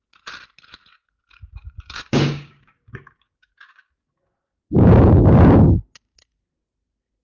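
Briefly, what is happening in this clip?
Meffert's Gear Ball twisty puzzle being turned by hand, its plastic gears clicking and clacking in scattered bursts.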